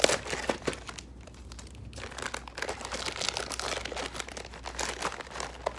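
Plastic candy packaging crinkling and tearing as a pack of root beer Peeps marshmallow candies is opened, in two spells of crackling with a short pause about a second in.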